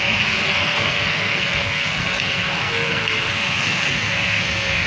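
Three light metallic clicks from the Ashok Leyland Dost's rear brake shoes, adjuster strut and spring being fitted together by hand, the first about two and a half seconds in, over a steady hiss.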